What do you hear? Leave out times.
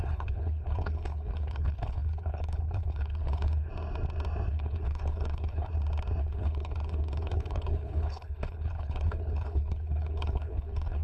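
Heavy, steady wind rumble on the microphone of a handlebar-mounted camera while a mountain bike rolls along a dirt singletrack, with the tyres' crunch on the dirt and many short clicks and rattles from the bike over bumps.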